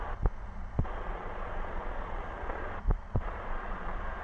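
Ikarus C42 microlight's engine and propeller droning steadily in cruise flight, with wind and airframe noise, broken by four short clicks.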